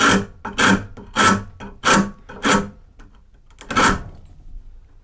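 Sharp paint scraper scraping old, dried, crusted glue off a wooden chair tenon: five strokes in a steady rhythm, about one every half second, then a pause and one more stroke near the end.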